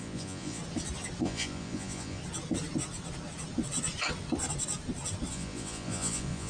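Pencil writing on paper: faint, broken scratching with a few light ticks as the letters are formed.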